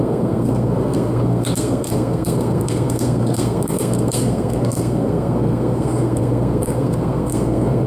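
Boiled blue crab shell cracking and snapping as it is pulled apart by hand: a cluster of sharp clicks about one and a half to four and a half seconds in, and two more near the end, over a steady low hum.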